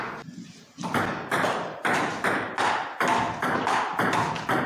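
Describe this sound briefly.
Table tennis rallies.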